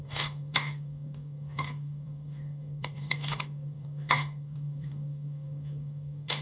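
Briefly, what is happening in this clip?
A spatula scraping and tapping against a bowl as chocolate cake batter is scraped out into another bowl of batter.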